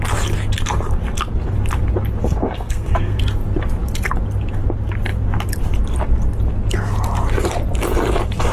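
Close-miked eating sounds: irregular wet bites, chewing clicks and crunches from lamb sausage and crisp lettuce leaf, turning into denser crunching near the end as a mouthful of lettuce is chewed.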